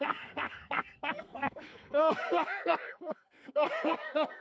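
Hearty human laughter in quick runs of high-pitched bursts, breaking off briefly a little past halfway and then starting up again.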